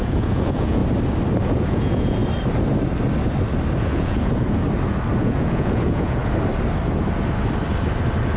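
Steady low rumble of wind buffeting the microphone, mixed with road and traffic noise from a vehicle driving at speed.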